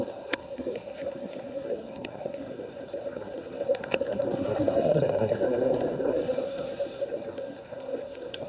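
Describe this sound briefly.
Underwater sound of scuba divers breathing through regulators.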